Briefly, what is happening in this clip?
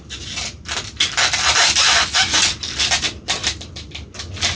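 Rubbing and scraping as toy race cars are handled and set back on the track.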